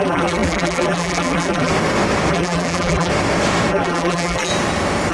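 TIG welding arc on aluminum running steadily as a dense hiss over a low hum, with one short sharp click about three-quarters of the way through.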